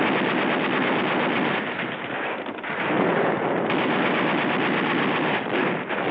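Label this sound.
gunfire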